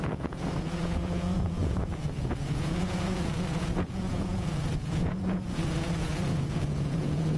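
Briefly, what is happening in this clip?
Electric motors and propellers of a radio-controlled drone in flight, heard from its own onboard camera.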